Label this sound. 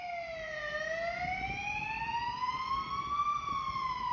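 siren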